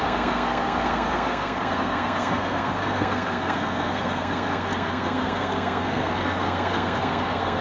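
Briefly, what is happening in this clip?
Tatra 815 truck's air-cooled diesel engine running steadily at low revs as it moves off slowly, towing a bus.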